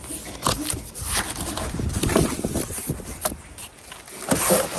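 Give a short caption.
Cardboard shipping box being opened and handled: scraping, rustling and sharp knocks of the cardboard flaps and sides.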